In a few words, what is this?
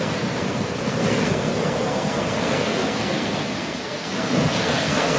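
ocean waves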